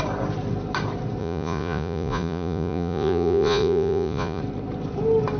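A metal spoon stirring and scraping a thick meat curry in a non-stick pot, with sharp clinks against the pot, over a steady sizzle of the sauce cooking down on the gas flame. A few short, wavering held tones sound now and then, the longest about halfway through.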